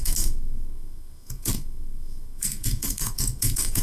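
Computer keyboard typing: a quick run of keystrokes, a pause with a single stroke in the middle, then a faster, longer run near the end.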